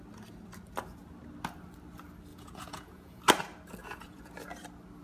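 Thick, hard clear plastic display case being handled and pried open: scattered clicks and taps of plastic on plastic, with one sharp snap a little past halfway.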